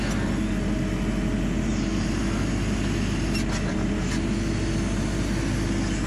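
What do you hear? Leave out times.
JCB 4CX backhoe loader's diesel engine running steadily while the backhoe works, its steady drone wavering slightly in pitch.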